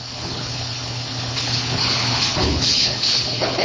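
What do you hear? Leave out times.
Industrial plastics-processing machine running with a steady hum.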